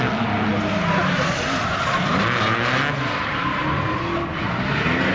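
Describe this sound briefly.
Drift cars sliding around a track: several engines revving up and down over and over, over a continuous screech of spinning tyres.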